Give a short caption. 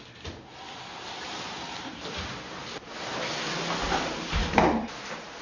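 A large cardboard box being pushed and slid across a hardwood floor.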